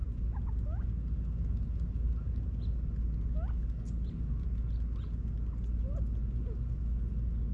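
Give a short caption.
California quail feeding as a flock, giving many short, soft chirping contact notes.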